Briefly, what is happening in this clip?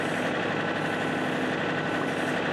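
John Deere compact tractor's diesel engine running steadily at a constant speed, powering the backhoe's hydraulics.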